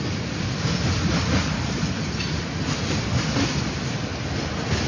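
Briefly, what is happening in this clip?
Freight train cars (tank cars, boxcars and covered hoppers) rolling past, their steel wheels on the rail making a loud, steady rumble full of rapid clattering clicks.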